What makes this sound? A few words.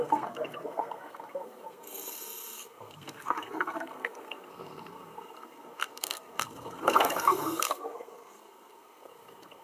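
scuba bubbles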